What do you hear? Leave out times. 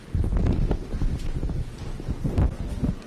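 Handling noise from a clip-on lavalier microphone being fitted onto clothing.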